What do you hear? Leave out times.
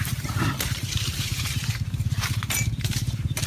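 Cleaver chopping at brush and soil: irregular sharp knocks and clicks, some in quick runs, over a steady low hum.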